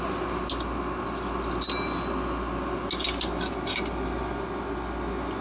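Light clicks and taps of small metal parts as a paint spray gun and its in-line air filter are handled and fitted together. The loudest comes about two seconds in, a click with a short metallic ring, followed about a second later by three quick clicks and one more.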